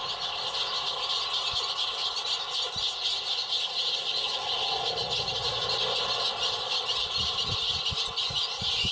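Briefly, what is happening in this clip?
Outdoor ambience: a dense, steady high-pitched chirping chorus of wildlife.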